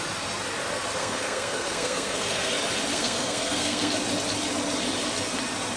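N-scale Kato GEVO model locomotive hauling a string of freight cars up a 2% graded helix: a steady hiss of wheels on rail and motor running under load, with a faint hum that grows a little in the middle as the train passes close.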